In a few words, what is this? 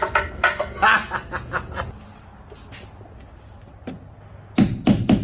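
power drill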